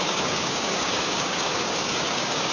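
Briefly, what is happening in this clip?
Steady, even rain-like hiss that holds one level throughout, with no separate snaps or knocks standing out.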